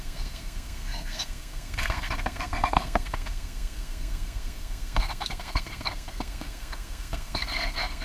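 Dogs' paws scratching and scuffing on dirt and leaf litter, in three short bouts of scratchy ticks.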